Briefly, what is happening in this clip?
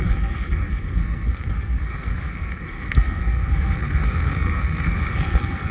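Wind rushing over an action camera's microphone in paraglider flight: a steady low rumble of airflow that swells and eases a little, with three brief clicks.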